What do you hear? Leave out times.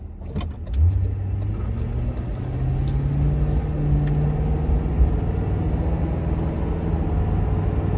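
Ford Crown Victoria's V8 pulling away from a stop, heard from inside the cabin.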